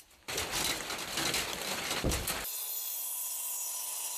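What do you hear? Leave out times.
Woodworking by hand on log wood: many quick scraping and cutting strokes as bark is stripped from a log and a post is notched.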